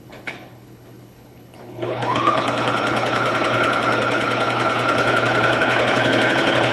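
Brother XM2701 mechanical sewing machine run by its foot pedal. After a couple of small clicks, the motor starts about one and a half seconds in with a whine that rises as it speeds up. It runs steadily for about five seconds with rapid, even needle ticks, then stops.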